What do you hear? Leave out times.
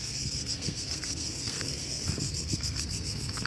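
Steady high-pitched shrilling of a chorus of insects in the trees, pulsing rapidly without a break. Underneath are a low rumble and a few soft clicks.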